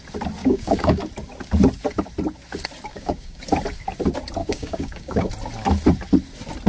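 Irregular knocks and clunks on a small fishing boat, several a second, as things bump against its hull.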